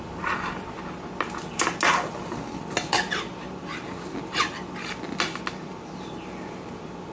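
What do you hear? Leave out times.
Scattered light clicks, taps and short rustles of hands working an adhesive wrap onto an arrow shaft on a tabletop.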